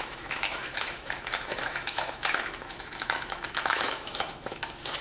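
A small cardboard box of cornbread mix being torn open by hand: a dense run of quick crackles and clicks of cardboard and paper tearing and crinkling.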